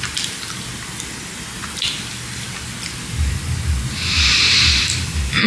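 A person quietly chewing a mouthful of natto, sticky fermented soybeans, with a couple of faint clicks and a breath through the nose. Near the end comes a loud, steady hummed "mmm" as she tastes it.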